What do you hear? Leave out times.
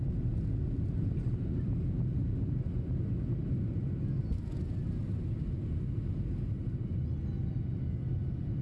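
Ryanair Boeing 737 on its takeoff roll and climb-out, heard from inside the cabin: its jet engines at takeoff thrust make a loud, steady, deep rumble.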